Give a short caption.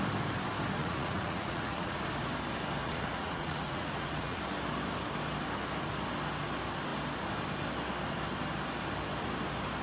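Foam-cutting machine and surrounding factory machinery running with a steady drone and hiss that holds unchanged throughout.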